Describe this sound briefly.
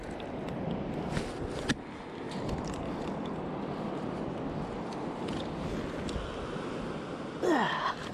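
Steady rush of surf breaking on a sandy beach, with a few sharp handling clicks.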